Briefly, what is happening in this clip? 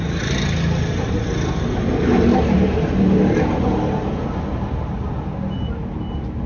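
A road vehicle passing close by.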